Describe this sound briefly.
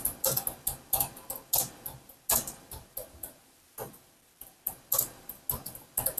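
Computer keyboard typing.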